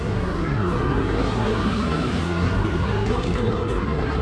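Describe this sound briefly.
Motorcycle engine pulling away from a stop and accelerating.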